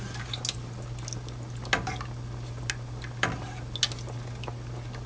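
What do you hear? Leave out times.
A spoon stirring thick, creamy chicken soup in a pot: wet sloshing.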